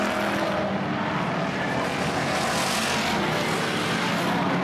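Stock car engines running as several cars circle an oval track, a steady drone that swells as cars come past, loudest about three seconds in.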